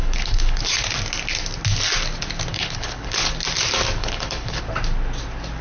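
Wrapper of a 2020 Topps Heritage baseball card pack crinkling and tearing as gloved hands handle and open it: a run of short crackly rustles that thin out near the end.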